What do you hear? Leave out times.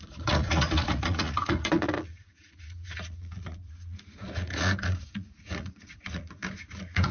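Plastic condensate pipe and fittings being handled and pushed into place against a wall.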